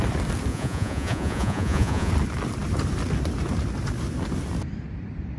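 Strong wind battering a dome tent, heard from inside: a steady roar with the tent fabric flapping and rustling. About four and a half seconds in it cuts off suddenly to a quieter, low wind rumble.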